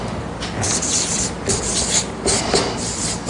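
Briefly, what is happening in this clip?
Felt-tip marker writing on a paper flip chart: a string of short, irregular strokes.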